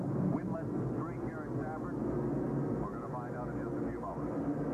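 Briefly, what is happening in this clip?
Engines of a field of modified stock cars running on an oval track, their pitch rising and falling as the cars pass and change speed. The sound is dull and muffled, with almost no treble, with voices underneath.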